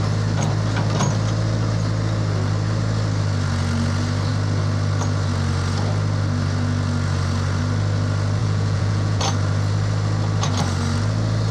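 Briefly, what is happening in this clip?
Case 580 Super H backhoe loader's diesel engine running steadily under load while the backhoe arm digs, its pitch shifting slightly now and then, with a few sharp clunks from the working bucket and arm.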